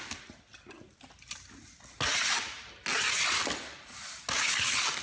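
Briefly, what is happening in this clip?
Clear packing tape being pulled off the roll and laid over the seams of a cardboard box.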